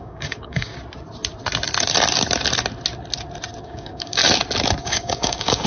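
Sealed plastic trading-card pack wrapper crinkling in the hands as it is worked and torn open, with a loud crackle about four seconds in.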